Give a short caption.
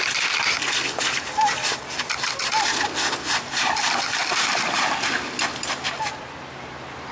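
Footsteps crunching and crackling on snow-crusted pond ice.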